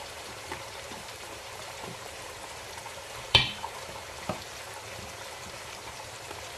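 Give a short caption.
Onions, peppers and aubergine pieces frying gently in a pot.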